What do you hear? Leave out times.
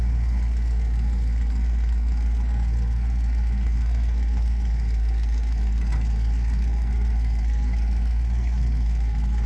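Freshly built hot-rod truck engine running steadily with a low, even drone.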